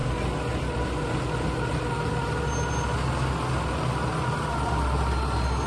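Forklift engine running steadily while it pushes a heavy steel machine beam, a low rumble with a thin steady whine on top.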